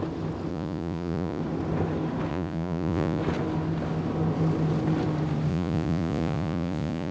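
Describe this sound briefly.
Large center-console boat's engines running hard at speed: a steady engine drone over the rushing splash of the hull through the water.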